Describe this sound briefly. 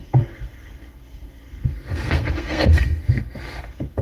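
Scattered soft knocks and taps of a phone being handled close to its microphone.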